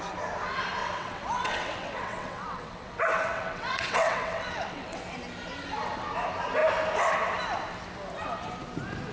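A dog barking sharply several times, in two groups of two or three barks, over background voices.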